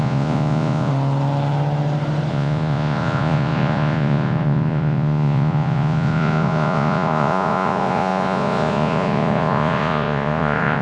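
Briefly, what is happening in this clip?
Nissan S15 Silvia engine driven hard around a circuit, its revs repeatedly climbing and falling with gear changes and braking, with tyres squealing in places.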